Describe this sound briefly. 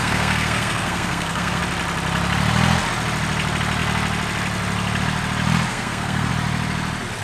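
Compact tractor engine running as the tractor drives off, a steady low note that shifts a few times as the revs change.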